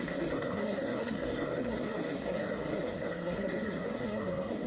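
Motorized paint-pouring spinner whirring steadily as it spins a wet acrylic-poured canvas. It starts abruptly and cuts off near the end, winding down briefly.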